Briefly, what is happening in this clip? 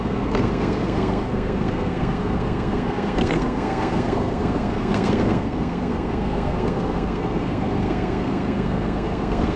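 Steady rumbling outdoor noise, heaviest in the low end, with a handful of brief knocks.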